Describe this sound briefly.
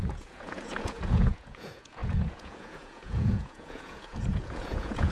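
Mountain bike riding down a steep, rough dirt trail: the rush and rattle of tyres and bike over the ground.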